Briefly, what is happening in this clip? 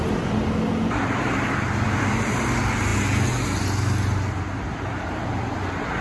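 Street traffic: engines running and several cars passing on the road, each swelling and fading.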